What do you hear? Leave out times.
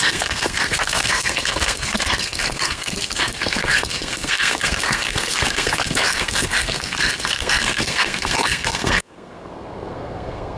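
Dense, irregular crunching and crackling of dry leaves, twigs and icy gravel under an electric mountain bike's knobby tyres as it moves slowly along a frozen trail.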